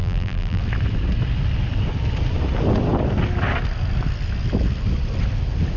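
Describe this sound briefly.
Wind buffeting a handlebar-mounted action camera's microphone as a mountain bike descends a gravel trail at speed, with tyre crunch and frequent knocks and rattles from the bike over bumps.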